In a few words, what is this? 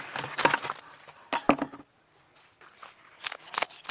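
fish scaling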